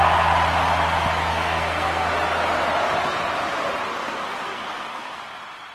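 The end of a live rock-and-roll number ringing out: a low held note stops about halfway through, while crowd cheering fades out steadily.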